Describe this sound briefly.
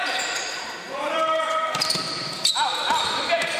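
Basketball game in a large sports hall: players and onlookers calling and shouting across the court, with a basketball bouncing on the hall floor, all ringing in the hall's echo.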